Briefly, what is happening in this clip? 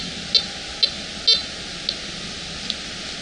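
Makro CF77 metal detector sounding about a dozen short beeps, irregularly spaced, as its search coil is swept over the ground.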